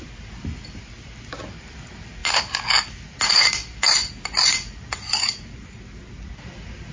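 Knife blade clinking and scraping against a ceramic saucer and bowl as minced garlic is pushed off into melted butter. There is a quick run of about seven sharp, ringing clinks, starting about two seconds in and lasting about three seconds.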